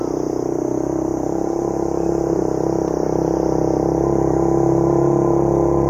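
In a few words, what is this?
vehicle engine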